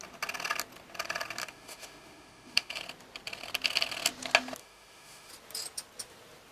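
An old, brittle plastic knife handle being pried apart and pulled off the metal tang by hand, with scraping and cracking in short bursts, a longer stretch about two and a half seconds in, and a few light clicks near the end.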